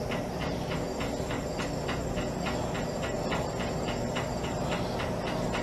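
Lesslie Locke spinner ceiling fan running steadily on its speed-3 setting: a faint hum with a light, regular ticking, several ticks a second.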